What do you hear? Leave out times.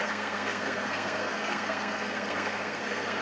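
Metal lathe running steadily with an even motor hum while a twist drill in the tailstock chuck bores a pilot hole into a spinning cast iron wheel.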